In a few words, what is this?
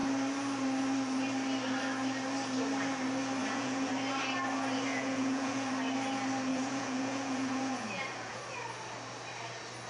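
blender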